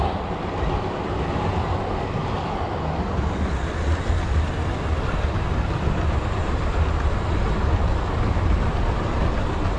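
OO gauge model train running on the layout track: a steady low rumble of wheels and motor with no let-up.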